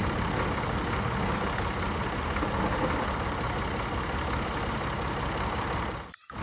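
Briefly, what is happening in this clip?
Tractor engine sound running steadily.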